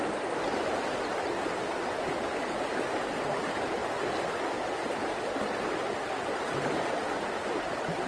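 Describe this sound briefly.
Parvati River rushing over stones in a fast, shallow stretch: a steady hiss and wash of water.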